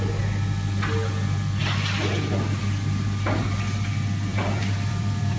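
Steady low hum of room noise, with four or five brief, faint sounds rising over it.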